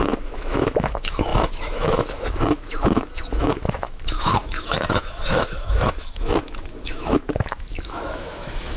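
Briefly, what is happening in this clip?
Close-miked crunching and chewing of ice: a dense, irregular run of crisp crunches as hard ice is bitten and chewed, going on throughout.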